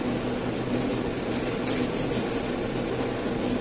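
Pencil sketching lightly on tinted paper: a faint run of short strokes from about a second in until nearly three seconds, then a few more near the end.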